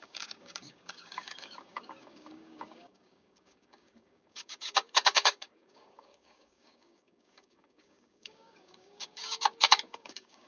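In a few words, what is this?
cordless drill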